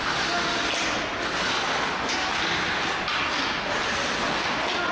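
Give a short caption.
Ice hockey play in an echoing rink: skate blades scraping the ice, with a few stick-and-puck knocks and faint players' shouts.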